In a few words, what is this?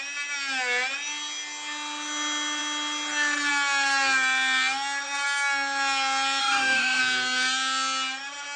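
oscillating multi-tool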